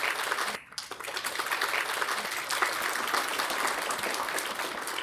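Audience applauding, with a brief break about half a second in.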